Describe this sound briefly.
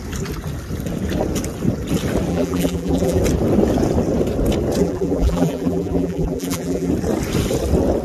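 Water churning and splashing inside a netted pen, with wind buffeting the microphone.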